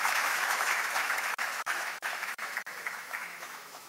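Audience applause, dying away over the last couple of seconds.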